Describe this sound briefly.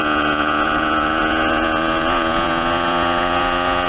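YD100 two-stroke bicycle engine running under way, its pitch climbing slowly as the bike gathers speed.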